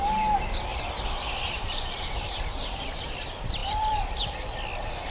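Outdoor ambience of small birds chirping over a steady background hiss, with two short whistled notes, about half a second and three and a half seconds in. It cuts off suddenly just before the end.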